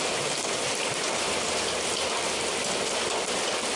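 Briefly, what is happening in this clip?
Steady rain falling on tile roofs and dripping from the eaves: many sharp drop ticks over an even hiss.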